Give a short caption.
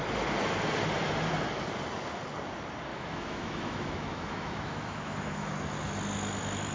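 Road traffic: motor vehicle engines running at low revs.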